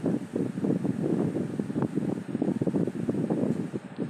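Irregular low rumbling noise buffeting a handheld phone's microphone, with one sharp click about two seconds in.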